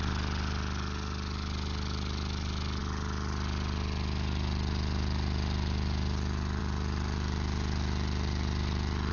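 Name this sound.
LEGO vacuum engine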